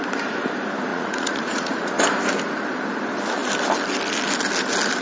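Plastic packaging bag crinkling and rustling as a wrapped device is handled, with a sharper rustle about two seconds in and a run of crinkles near the end, over a steady background hiss.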